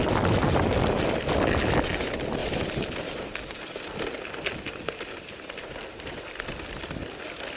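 Wind rushing over the microphone and a blokart's wheels rolling on shell-strewn sand, with scattered crackling clicks. The noise dies down over the first few seconds as the kart slows.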